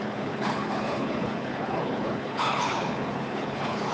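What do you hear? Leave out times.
Steady background noise with a constant low hum, broken by a few brief clinks.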